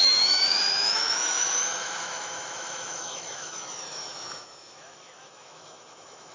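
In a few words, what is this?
RC airplane motor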